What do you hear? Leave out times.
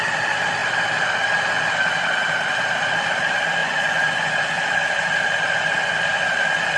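Small electric food chopper grinding ground meat and fat into a smooth paste.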